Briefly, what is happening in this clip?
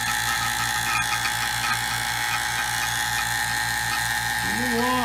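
Pittsburgh 3 CFM two-stage rotary-vane vacuum pump running while it pulls a deep vacuum, close to 30 inches of mercury.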